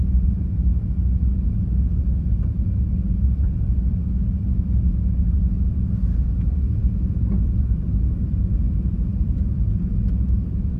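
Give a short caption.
Airbus A380 jet engines at takeoff power, heard inside the cabin.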